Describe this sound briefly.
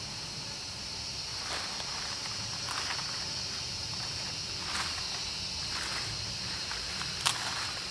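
Dry leaf litter rustling and crackling.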